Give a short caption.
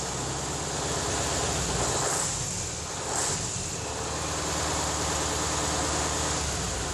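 A 1980 Scania 141's V8 diesel runs steadily at low speed with small changes in engine speed, just brought back to life after a year and a half laid up.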